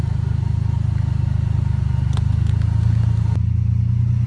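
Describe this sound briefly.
Off-road Jeep engines running at low revs while crawling a rocky trail, a steady low drone with a few light clicks and knocks over it.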